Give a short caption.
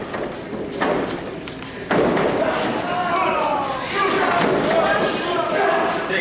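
Repeated thuds and slams of wrestlers' bodies hitting the ring canvas, with people's voices talking and calling out over them, on a rough handheld-camcorder recording.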